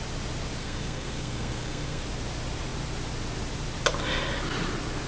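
Steady hiss of recording background noise, with a single click about three and a half seconds in followed by a brief soft rustle.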